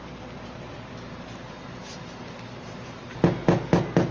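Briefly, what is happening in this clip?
Stiff kraft paper rustling and crinkling in short bursts as a rolled crepe is wrapped in a paper cone, over a steady hum.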